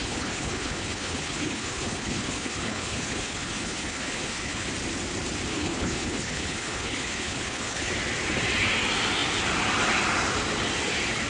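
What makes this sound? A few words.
rain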